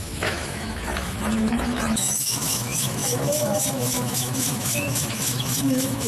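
Dried parsley and oregano being shaken and sprinkled onto cheese-topped toast: a light, quick, even patter of several taps a second, starting about two seconds in and stopping just before the end.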